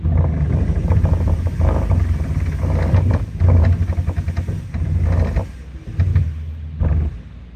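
QueenAnt PRO CNC machine's stepper motors driving the laser head through short engraving moves, running in uneven spurts with a low hum. The motion stops at about 7 seconds in, leaving a quieter steady hum.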